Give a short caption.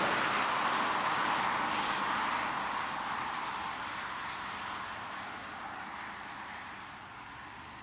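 Distant jet aircraft engines running on the runway, a steady rushing roar that swells, fades and swells again.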